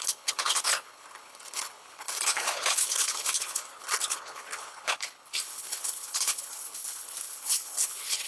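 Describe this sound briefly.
Kitchen handling sounds: scattered clinks and knocks of utensils and cookware, over a faint steady hiss.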